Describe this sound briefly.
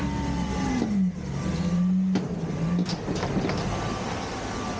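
Garbage truck engine running at raised revs.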